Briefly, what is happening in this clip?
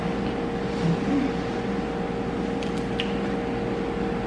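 Steady hum.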